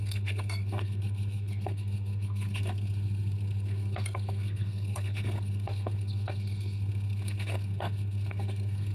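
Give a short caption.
Kitchen knife cutting salted squid on a wooden cutting board: irregular sharp knocks of the blade striking the board, over a steady low hum.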